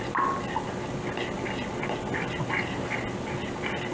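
Metal spoon stirring dressing in a glass bowl. There is one sharp clink with a short ring about a third of a second in, then light, irregular ticks and scrapes of the spoon against the glass.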